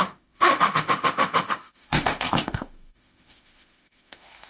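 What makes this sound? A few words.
palette knife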